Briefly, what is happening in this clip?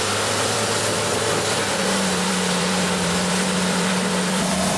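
Peterson tracked horizontal grinder's diesel engine running hard while it grinds logs and stumps fed in by an excavator grapple: a loud, steady din of engine and grinding, with the engine note wavering a few times.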